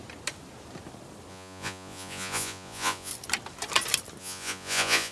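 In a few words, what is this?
armour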